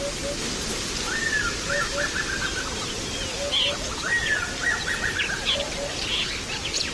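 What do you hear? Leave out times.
Several birds calling over a steady natural background.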